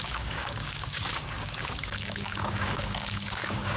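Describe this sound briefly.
Grey cement slurry splashed and dribbled by hand over porous, dry cement blocks sitting in a basin of water, with many small crackles and splashes as the blocks soak.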